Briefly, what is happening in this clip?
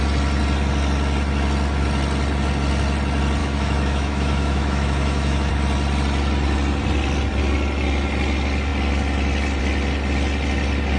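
Diesel engine of a trailer-mounted centrifugal pump set running steadily with a deep, even hum, while water pours out of the large discharge pipe in a rushing, splashing stream.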